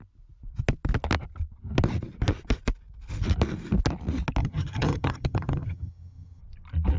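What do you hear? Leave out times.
Swimming pool heard underwater through a submerged GoPro: a muffled, deep rumble of water moving around the camera, with a faint steady hum in a calmer stretch.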